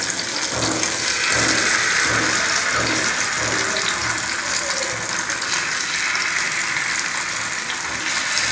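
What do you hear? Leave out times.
Masala-coated sardines shallow-frying in oil on a flat tawa, sizzling steadily.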